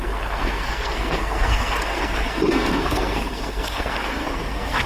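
Wind noise on the microphone over sea washing below the sea wall, with a short low sound about two and a half seconds in and a sharp click near the end.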